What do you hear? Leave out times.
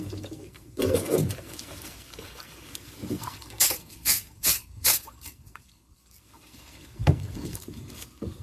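Water splashing and sloshing around a person wading chest-deep, in irregular bursts.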